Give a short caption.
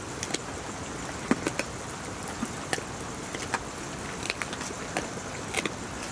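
Light metallic clinks and scrapes of hands eating rice from steel plates and bowls, coming irregularly over a steady background hiss.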